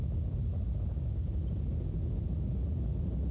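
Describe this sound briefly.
Atlas V rocket in ascent, its RD-180 main engine and two solid rocket boosters heard as a steady, deep rumble.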